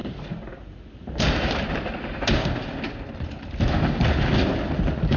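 An old dishwasher being thrown out of the house and down concrete front steps onto the lawn. A heavy crash comes about a second in and a second crash about a second later, followed by a run of banging and clattering from its metal body.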